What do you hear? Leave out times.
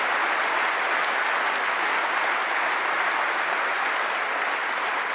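Conference hall audience applauding: sustained, steady clapping from a large crowd.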